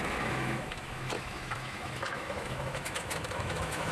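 Scattered sharp metallic clicks and clinks of a T-handle socket wrench working the bolts of an engine's exhaust heat shield. They start about a second in and come most often in the second half, over a low steady hum.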